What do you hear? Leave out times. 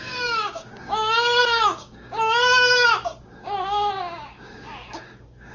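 Newborn baby crying.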